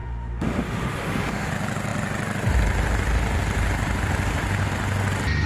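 Steady engine and machinery rumble that changes abruptly several times. About a second before the end it becomes a steadier low drone of a fighter jet's engines running on the ground.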